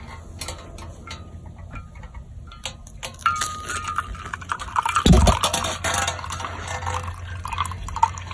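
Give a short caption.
Hot water poured from a camp pot into a pour-over coffee filter over a mug.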